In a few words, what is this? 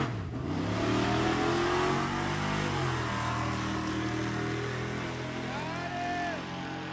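race car engine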